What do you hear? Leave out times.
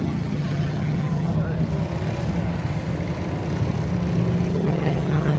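Supercar engines running at low revs as the cars pull slowly away, over crowd chatter, with two abrupt cuts.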